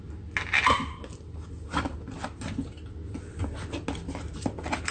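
Cardboard radio box being opened by hand: a sharp click about a second in as the flap comes free, then light scattered rustling and ticking of cardboard and paper as the contents are handled.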